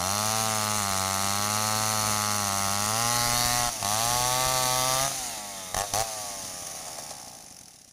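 Two vintage Stihl 090 two-stroke chainsaws running hard as they cut through big logs. The engines bog down slightly in pitch just after the start, then hold steady under load. About two-thirds of the way through the sound drops, two sharp knocks are heard, and it fades out.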